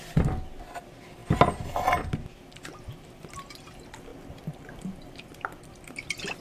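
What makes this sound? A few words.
knife chopping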